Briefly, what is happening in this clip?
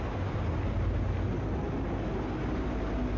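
Small passenger boat's motor running steadily at low speed, a constant hum that drifts slightly in pitch.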